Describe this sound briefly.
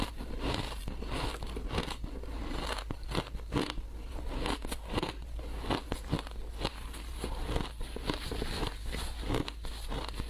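Close-miked crunching of frozen matcha-coated ice chunks being bitten and chewed: a dense, irregular run of sharp cracks with no pause.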